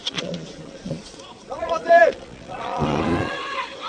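Two drawn-out shouts from men on an outdoor football pitch during play around a corner kick. The first, about two seconds in, is short and loud; a longer one follows about three seconds in. A few faint short knocks come near the start.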